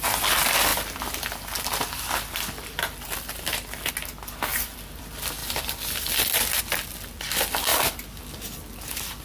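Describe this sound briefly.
Plastic packaging crinkling and rustling as it is handled and torn open by hand, in uneven bursts with a couple of sharp clicks.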